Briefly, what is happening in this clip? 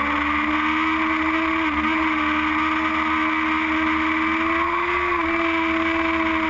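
BMW S1000RR inline-four engine running hard at high revs, heard from on board over wind rush.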